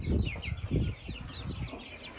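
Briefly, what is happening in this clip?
A flock of six-week-old chicks peeping continuously, many short, high chirps that slide downward and overlap.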